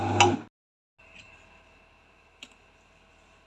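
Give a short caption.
SilverCrest SBB 850 D1 bread maker kneading dough: its motor hums steadily under a run of repeated sharp ticks.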